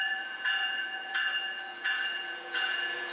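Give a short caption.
A train rolling past, its wheels squealing in several steady high tones.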